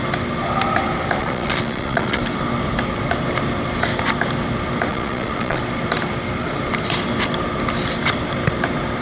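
Pileated woodpecker's bill striking wood as it forages: irregular sharp taps, about two a second, one louder near the end.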